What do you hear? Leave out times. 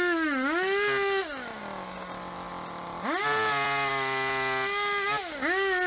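Chainsaw engine switching between idle and full throttle.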